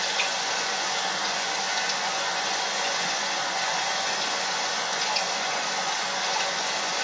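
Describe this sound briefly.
Water running steadily from a bathroom sink tap, with a few faint ticks, as at a face rinse after a shave.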